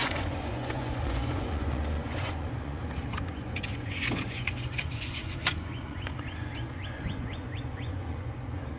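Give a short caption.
Steady low rumble of passing road traffic.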